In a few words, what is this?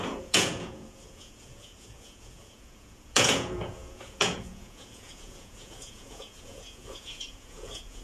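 cooking pot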